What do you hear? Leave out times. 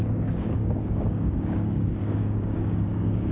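Jet ski engine running at a steady speed, a constant drone that holds its pitch, with wind buffeting the microphone.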